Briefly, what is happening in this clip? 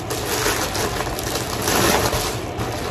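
Plastic packaging crinkling and rustling as a plastic mailer bag is worked open by hand.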